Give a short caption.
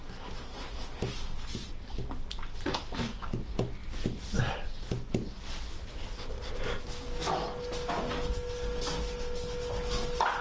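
Pencil scratching on paper in many quick, short sketching strokes.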